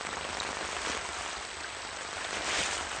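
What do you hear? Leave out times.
A hooked small fish splashing at the water's surface as it is drawn in, a few soft splashes over a steady rush of water.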